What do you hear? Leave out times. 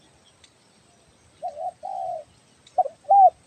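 Spotted dove (tekukur) cooing.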